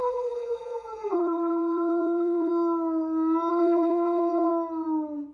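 Husky howling: one long howl that slides slowly down, drops suddenly to a lower pitch about a second in, holds steady, then sags and stops near the end.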